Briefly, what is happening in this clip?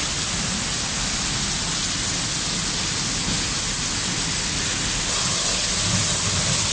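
A waterfall's steady rush of falling water, heard close beside the fall.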